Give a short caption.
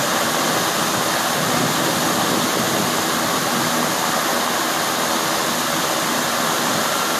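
Steady whir and rush of air from an electric fan in a painting machine, over a steady background hum.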